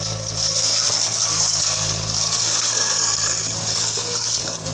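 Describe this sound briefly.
JCB 8035 ZTS mini excavator's diesel engine running steadily under load, driving a hydraulic flail mulcher head that shreds small trees and brush.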